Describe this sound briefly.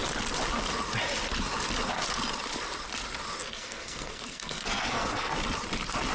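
Mountain bike riding fast down a steep, rough dirt trail, heard from the bike or rider: steady tyre and wind rush with irregular rattles and knocks as it goes over roots and bumps.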